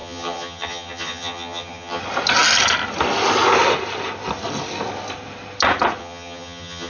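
Tableware being moved about on a stainless-steel counter: a bowl scrapes and rubs across the metal for about two seconds, with small clicks, then one sharp clack near the end.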